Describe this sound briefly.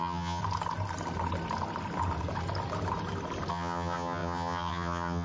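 FunHom 3L instant hot water dispenser pouring a thin stream of hot water into a ceramic mug.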